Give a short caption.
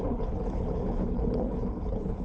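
Gravel bike rolling fast downhill on a gravel road, its 700x40C Maxxis Rambler tubeless tyres and shaking frame giving a steady, loud rumble, the energy mostly low.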